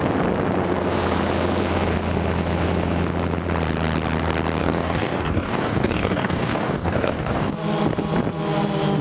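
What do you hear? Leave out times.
Remote-controlled aircraft's motors and propellers running steadily, heard from its onboard camera, with wind rushing over the microphone.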